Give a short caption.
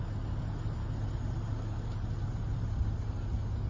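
Steady outdoor background rumble with a constant low hum underneath and no clear events.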